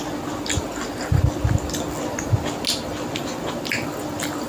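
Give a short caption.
Close-miked eating sounds: wet chewing and lip smacks on mouthfuls of rice and fish curry, with squelching as bare fingers mix the rice and curry on a plate. The sound comes as scattered short smacks and clicks over a faint steady hum.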